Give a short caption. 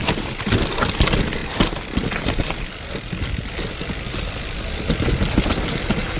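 Mountain bike riding down a rough forest singletrack: continuous tyre noise over dirt, stones and dry leaves, with frequent rattles and knocks from the bike.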